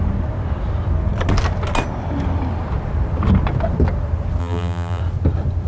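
Two sharp clicks about one and a half seconds in, then a few soft knocks of footsteps going up a motorhome's metal entry steps, over a low steady hum.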